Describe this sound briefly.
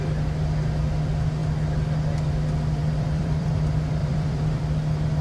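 Steady noise inside the cockpit of a Bombardier Challenger 350 jet in flight: rushing air and engine noise with a constant low hum.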